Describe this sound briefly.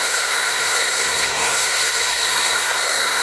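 Electric hand planer running steadily as it is pushed along a long wooden plank, its whine dipping in pitch and recovering several times as the blade bites under load.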